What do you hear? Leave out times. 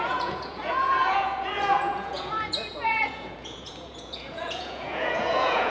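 Live basketball game sounds on a hardwood gym court: the ball bouncing and sneakers squeaking in short sharp chirps, with voices in the echoing hall.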